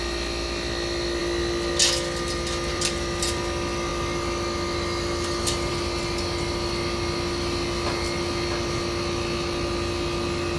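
Chrysler Airtemp Imperial air conditioner running just after start-up, a steady hum with a few steady tones. A few short sharp clicks come between about two and five seconds in.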